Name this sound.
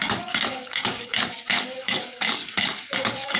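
spoon and bowl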